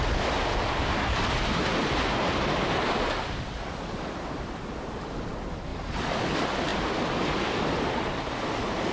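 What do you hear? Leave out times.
Small waves breaking and washing up a sandy beach.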